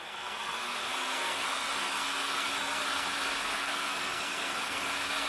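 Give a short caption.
Squeegee strokes scraping ink across a screen-printing screen, some with short squeaks, alternating with two long stretches of a hot-air blower running steadily to dry the printed ink between colours.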